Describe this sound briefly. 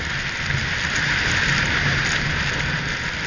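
Wind rushing over a helmet-mounted action camera's microphone, mixed with the steady hiss and scrape of edges sliding on snow during a fast run down a ski slope.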